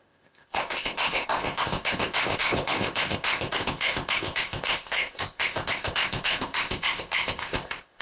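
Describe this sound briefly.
A deck of oracle cards shuffled by hand.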